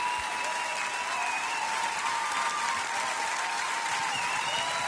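Studio audience applauding and cheering, with thin held whistle-like tones over the clapping.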